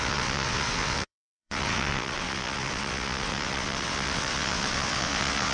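Water rushing down a dam's open spillway gates and churning in the basin below: a loud, steady roar, broken by a brief dropout of total silence about a second in.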